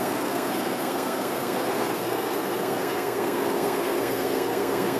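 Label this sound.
valve grinder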